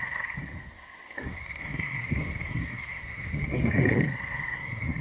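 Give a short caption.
A chorus of American bullfrogs calling at a lake.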